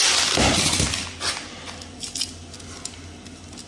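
Packaging of a giant peanut butter cup rustling as it is opened by hand, with a sharp knock about half a second in. Quieter handling follows.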